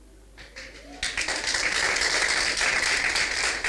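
Audience applauding, starting about a second in after a near-silent pause.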